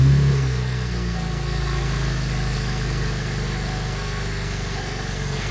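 2014 Chevrolet Camaro's 3.6-litre V6 being started: it catches just as the starter stops, flares up in revs briefly, then settles into a steady idle.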